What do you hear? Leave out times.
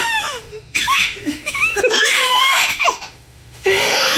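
Twin babies laughing in repeated bursts.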